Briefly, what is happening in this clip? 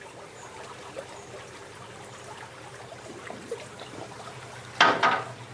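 Water trickling and lapping along a moving narrowboat's hull.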